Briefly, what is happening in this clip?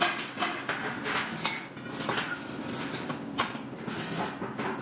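Irregular metallic clinks and clatter of aluminium ladder parts being handled and set down on a welding table, over a steady factory hum.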